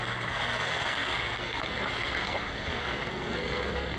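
Fast tidal current churning and rushing around a concrete bridge piling: a steady wash of moving water, with a few small splashes near the middle.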